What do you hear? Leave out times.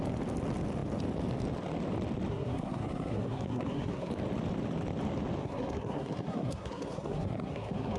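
Storm wind buffeting the microphone while rain and hail come down on the ground and tents.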